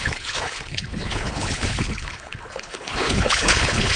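Wind rumbling on the microphone, with a hooked striped bass splashing and thrashing at the surface beside the boat; louder again from about three seconds in.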